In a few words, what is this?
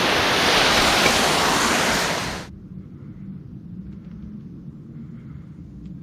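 waterfall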